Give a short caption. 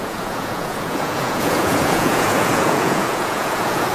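Sea waves washing onto a shore: a continuous rush of surf that swells louder and fades again several times.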